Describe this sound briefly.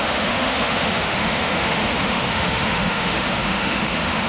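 Tenax Maxwind battery-electric walk-behind sweeper running steadily as it sweeps leaves off asphalt.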